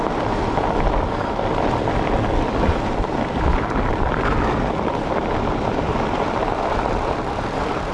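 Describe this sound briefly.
Steady rushing noise of a fat bike ridden over a frozen, rutted trail: the wide tyres rolling and wind over the microphone.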